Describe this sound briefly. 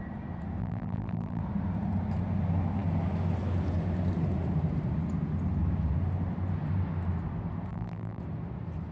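A passing motor vehicle's engine.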